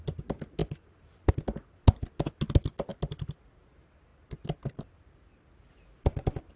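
Computer keyboard typing in four short bursts of key clicks, the longest run in the middle, as a search term is typed out.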